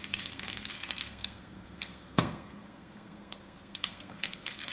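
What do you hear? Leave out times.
Precision screwdriver turning T4 Torx screws out of a phone's metal frame: three runs of fast, small metallic clicking and scratching, with a few sharp knocks in between.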